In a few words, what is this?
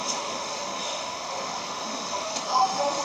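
hiss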